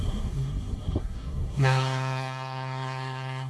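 VL80K electric locomotive sounding its air horn as it approaches with a freight train. A brief short toot comes early, then a loud, steady, low-pitched blast of about two seconds. Under the horn runs the rumble of the approaching train and wind.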